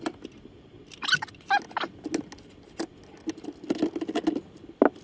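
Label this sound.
small metal parts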